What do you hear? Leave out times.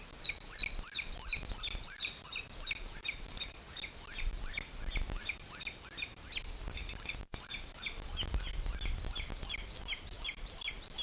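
Booted eagle calling at the nest.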